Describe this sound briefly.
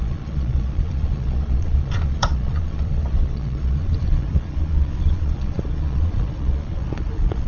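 A steady low rumble.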